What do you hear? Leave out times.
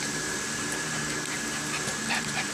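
English Cream Golden Retriever puppies playing and wrestling, with small dog sounds, over a steady droning hum.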